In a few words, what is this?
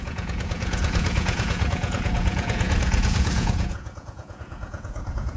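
engine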